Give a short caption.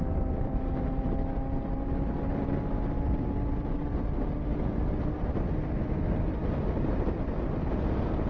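Suzuki GSX-R750 motorcycle's inline-four engine running at freeway speed.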